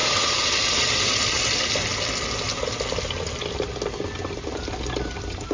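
Red guajillo chile sauce hitting hot lard in a pot and sizzling loudly as it is poured in, the hiss slowly dying down as the pot fills. This is the sauce being fried (refried) in the fat.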